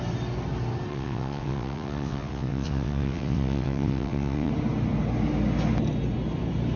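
Steady low rumble of supermarket background noise, without speech.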